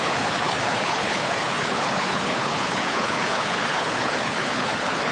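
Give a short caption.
Steady rushing of a river running over rapids.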